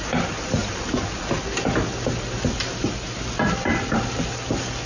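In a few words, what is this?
stirring spoon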